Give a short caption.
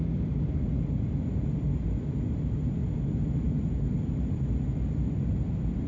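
Steady cabin noise of an Airbus A320-232 in flight, heard from a window seat: a constant low engine drone and airflow rush, with a thin, steady high-pitched whine over it.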